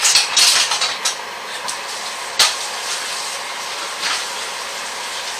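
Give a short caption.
Steady hiss from a large steel stockpot of hot water on the heat.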